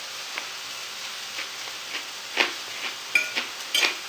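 Metal fork clicking and clinking against a porcelain plate as chopped endive is eaten: a few light taps, then several ringing clinks in the last second and a half. Under it runs a faint, steady sizzle of the cod fillet frying in the pan.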